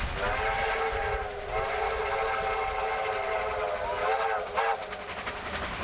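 Victorian Railways R class steam locomotive whistle sounding three times: a blast of about a second, a longer blast of about three seconds, then a short toot.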